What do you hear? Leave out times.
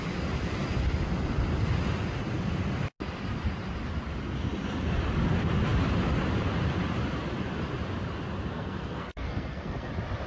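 Ocean waves and surf washing, with wind rumbling on the microphone.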